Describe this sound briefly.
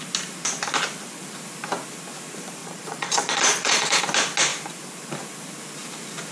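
Small metal hardware being fitted by hand onto a fairing's mounting-plate bolt: a washer and nut clicking and tapping against the bracket.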